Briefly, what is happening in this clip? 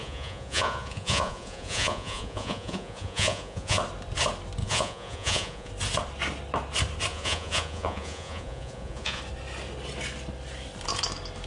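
Chef's knife chopping a white onion on a wooden cutting board: sharp knocks of the blade on the board in quick runs, with short pauses between them.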